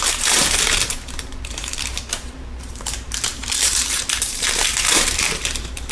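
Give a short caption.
Topps Chrome baseball card-pack wrappers crinkling and rustling in the hands as packs are opened and handled, in bursts on and off.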